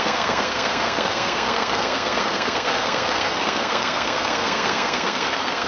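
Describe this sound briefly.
Heavy downpour falling steadily on the tent, a dense, even hiss.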